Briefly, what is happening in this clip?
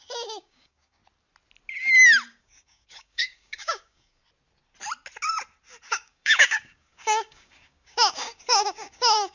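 Baby laughter.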